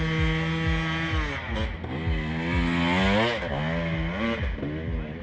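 Dirt bike engine running at high revs, held steady at first, then rising and falling repeatedly as the throttle is worked.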